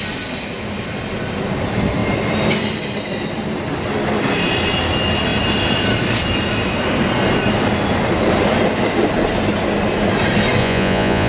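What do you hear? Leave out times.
CSX double-stack intermodal freight train's container well cars rolling past at speed: a steady rumble and clatter of steel wheels on rail, with high wheel squeals that come and go.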